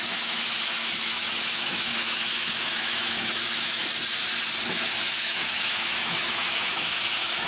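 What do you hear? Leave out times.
GWR Hall-class 4-6-0 steam locomotive No. 4953 blowing steam from its open cylinder drain cocks, a loud steady hiss, as it pulls slowly away.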